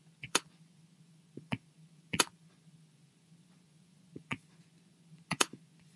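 Computer mouse button clicking: several sharp, separate clicks, a few in quick pairs, over a faint steady hum.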